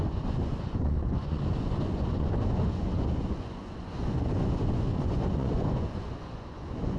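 Rushing wind buffeting a GoPro Hero3's microphone on a bicycle riding fast downhill, a heavy low rumble that eases briefly about three and a half seconds in and again near the end.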